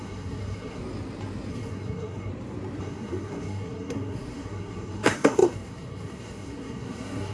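Silicone spatula scraping chopped choy sum out of a stainless steel bowl into a plastic mixing bowl, with a pair of sharp metallic clinks a little past halfway. A low steady hum runs underneath.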